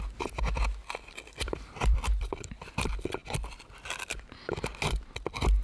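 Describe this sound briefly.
Steel carving gouge pushed by hand through the hollow of a wooden bowl blank, a quick, irregular series of short scraping cuts as shavings lift from the wood.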